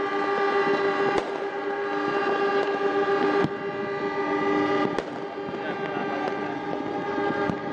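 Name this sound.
locomotive horn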